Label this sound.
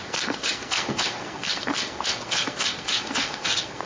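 grooming stone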